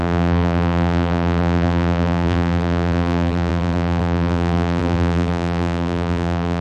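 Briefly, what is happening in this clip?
Steady wash of large ocean waves breaking and whitewater rushing, heard from the shore.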